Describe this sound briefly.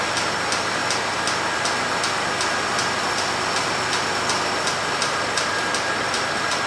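An engine running steadily.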